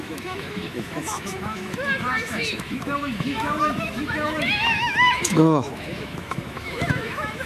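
Indistinct shouts and calls of girls' voices around a football pitch during play, with a louder, wavering high-pitched call between about four and five seconds in.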